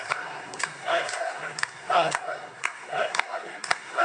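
Crowd of mikoshi bearers chanting a rhythmic call in unison, about once a second, as they carry a portable shrine, with sharp clicks about every half second.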